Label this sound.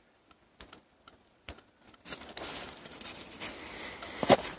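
footsteps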